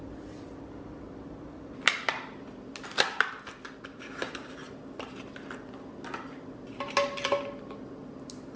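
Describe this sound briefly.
Stiff plastic blister packaging of an adhesive wall hook being handled and pulled open.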